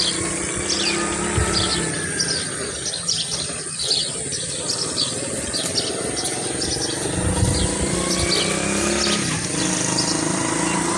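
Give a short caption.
Cow being hand-milked: repeated squirts of milk hitting a steel bucket in a quick, uneven rhythm, with birds calling in the background.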